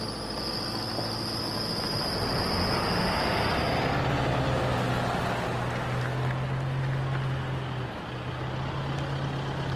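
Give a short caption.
4WD utes' engines pulling slowly up a rutted dirt climb, with tyres grinding over the rocks and dirt.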